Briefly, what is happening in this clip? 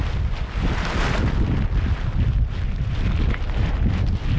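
Wind buffeting the camera microphone, a dense low rumble that swells and eases in gusts, with a few brief snatches of voice.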